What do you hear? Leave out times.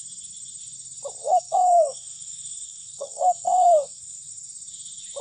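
Spotted dove cooing.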